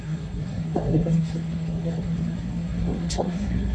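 Engine and road noise of a moving vehicle heard from inside its cabin: a steady low hum.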